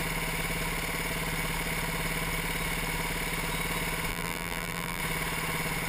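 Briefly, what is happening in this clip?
BaltMotors Motard 200 supermoto's single-cylinder four-stroke engine running at steady revs, with a couple of short knocks.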